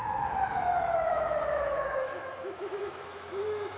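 A tone sliding steadily down in pitch over about two and a half seconds, then an owl hooting several times, a few quick hoots followed by longer ones, over a steady faint hiss.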